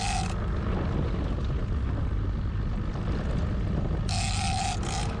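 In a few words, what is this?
fishing reel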